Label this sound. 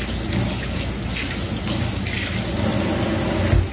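water tap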